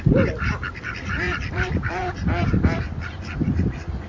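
A group of ducks quacking repeatedly in short calls, with a brief thump right at the start.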